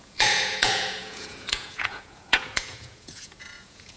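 Click-type torque wrench on a car's lug nut, clicking sharply twice about half a second apart as it reaches its set torque, followed by a few fainter clicks and taps.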